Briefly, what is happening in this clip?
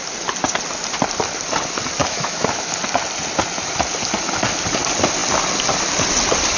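Horses walking on a rocky, gravelly trail.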